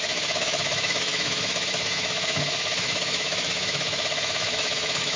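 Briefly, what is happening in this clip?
Table-mounted sewing machine running steadily at speed, stitching tulle through a gathering foot that gathers the fabric as it sews.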